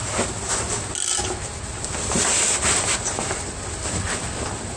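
Socket wrench ratcheting in short rasps, about a second in and again around two and a half seconds in, while the cylinder head bolts of an air compressor pump are tightened down.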